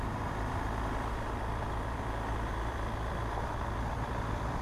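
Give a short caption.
Motorcycle engine running steadily under way on a dirt road, with constant wind and road noise.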